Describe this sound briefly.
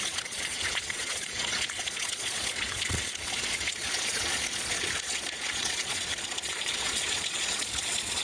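Heavy rain falling steadily, an even rushing hiss with no breaks.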